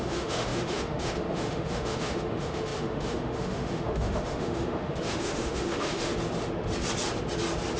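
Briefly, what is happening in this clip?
Bristle paintbrush strokes scrubbing thick paint across a stretched canvas.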